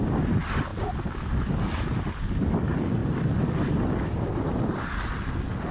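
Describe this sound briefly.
Wind rushing over a handheld smartphone's microphone while skiing downhill.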